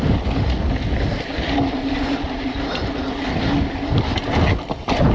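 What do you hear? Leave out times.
Wind buffeting the microphone over the noise of a hardtail mountain bike ridden fast down a dirt trail: knobby tyres rolling with a steady hum, and frequent short knocks and rattles from the bike over roots and bumps.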